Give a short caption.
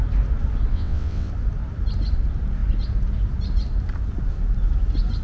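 Small birds chirping.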